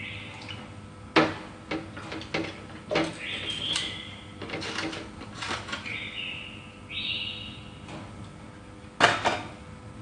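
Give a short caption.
Milk being poured in several short pours, from a carton into a metal condensed-milk can and from the can into a glass mixing bowl, with a few sharp knocks and clinks as the can is handled and set down on the counter.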